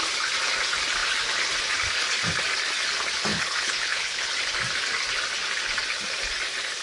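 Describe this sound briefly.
Hot oil sizzling steadily in a frying pan as whole small fish fry.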